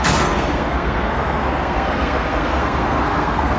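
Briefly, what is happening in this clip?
Steady background rumble and hiss of room ambience.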